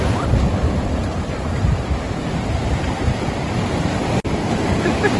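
Ocean surf breaking and washing up the sand, a steady rushing wash. The sound briefly cuts out once, about four and a half seconds in.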